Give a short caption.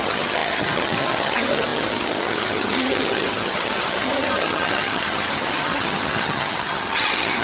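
Water pouring steadily from spouts into an indoor pool, a continuous splashing rush, with people's voices chattering in the background.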